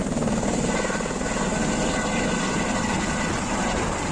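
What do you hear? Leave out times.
Turbine helicopter running with its rotor turning.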